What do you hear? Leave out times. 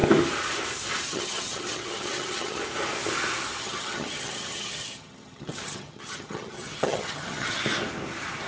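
Water hissing from a garden hose.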